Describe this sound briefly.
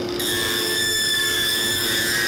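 A cobbler's electric finishing machine runs with a steady hum while the edge of a new leather sole is trimmed against its wheel. A high whine rises each time the edge is pressed in, four passes in all.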